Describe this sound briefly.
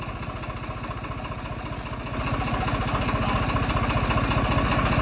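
Swaraj 855 tractor's three-cylinder diesel engine running with an even exhaust beat.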